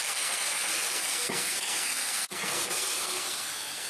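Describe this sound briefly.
Broiler chicken curry sizzling and bubbling in a pan: a steady hiss.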